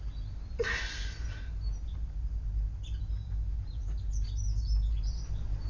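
Small birds chirping faintly and intermittently over a steady low rumble of room noise, with one short breathy exhale from a person about a second in.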